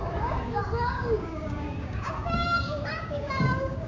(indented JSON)
{
  "title": "Kortenbos, Den Haag, Nederland - End of the day at the daycare",
  "date": "2013-05-06 17:00:00",
  "description": "Parents collect their children at the daycare.\nRecorded with Zoom H2 internal mice. Some slight wind.",
  "latitude": "52.08",
  "longitude": "4.31",
  "altitude": "8",
  "timezone": "Europe/Amsterdam"
}